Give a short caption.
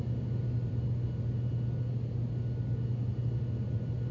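Steady cabin drone of an ATR 72-500's Pratt & Whitney Canada PW127 turboprop engines and propellers, heard from a seat beside the wing during the climb after takeoff.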